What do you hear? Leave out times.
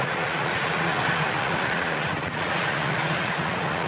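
Boeing 737-800's CFM56 jet engines running loud and steady as the airliner rolls along the runway, with a steady low hum beneath the jet noise.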